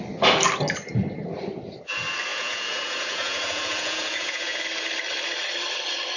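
A few brief knocks and clatters, then an electric hand mixer switches on about two seconds in and runs steadily with a constant whine. Its beaters are whisking egg yolks into milk in a glass bowl.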